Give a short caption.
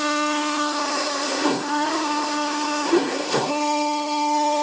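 Scotchman 65-ton hydraulic ironworker switched on: a brief click.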